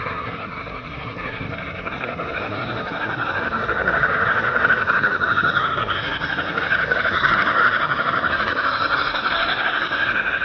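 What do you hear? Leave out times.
A long model freight train of hopper cars rolling steadily along the track, with the sound sped up with the footage.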